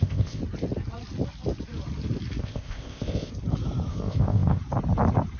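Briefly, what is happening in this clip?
English Pointer puppies lapping milk from a shared tray: irregular wet lapping and smacking sounds.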